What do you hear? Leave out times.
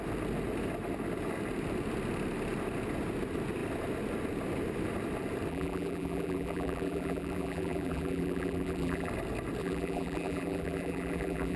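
The Lazair ultralight's small wing-mounted engines run steadily, mixed with heavy wind noise on the wing camera.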